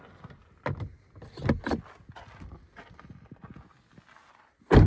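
A few light knocks and rattles as a plastic dog crate's grille door is swung shut and latched, then one loud thump near the end.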